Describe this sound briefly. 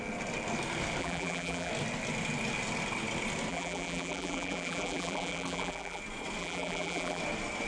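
Tri-ang Hornby model train running on sectional track: a steady electric-motor whine over the rattle of wheels on rail.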